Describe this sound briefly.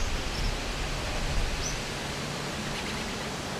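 Outdoor background noise with small birds chirping in short, high calls again and again, and a few quick rattling trills.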